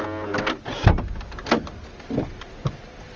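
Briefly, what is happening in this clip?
Handling sounds inside a car: the sun visor is pulled down with a wavering plastic creak and a sharp click.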